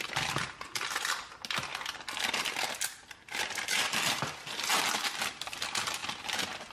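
Plastic food packaging crinkling and rustling as a pouch and its clear plastic inner wrapper are pulled open by hand: a continuous run of irregular crackles, with louder bursts about three and a half and four and a half seconds in and again near the end.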